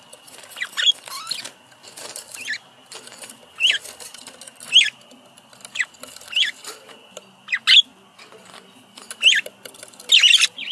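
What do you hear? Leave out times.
Budgerigars chirping.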